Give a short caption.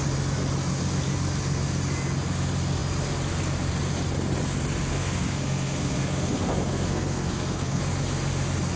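A boat's engine running at a steady low drone while under way, with water rushing along the hull and wind buffeting the microphone.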